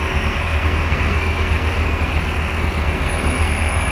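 Steady street traffic noise, dominated by the low, constant rumble of a city bus idling close by at the curb.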